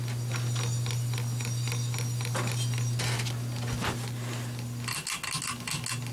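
Hampton Bay ceiling fan running with a steady motor hum and light, rapid clicking. About five seconds in comes a short run of sharp, louder clicks, and the hum briefly dips.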